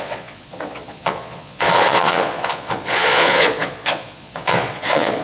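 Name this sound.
impact wrench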